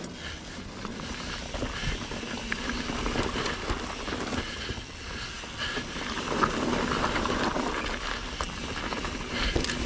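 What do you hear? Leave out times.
Mountain bike rolling down a dirt singletrack: tyres running over the rough ground, the bike rattling and knocking over bumps, and wind rushing on the microphone.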